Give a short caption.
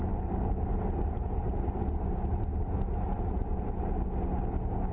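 Car driving at highway speed, heard from inside the cabin: a steady low rumble of engine and tyre noise with a constant low hum.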